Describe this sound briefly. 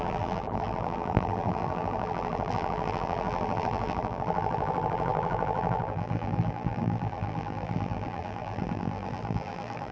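Outrigger fishing boat's engine running steadily.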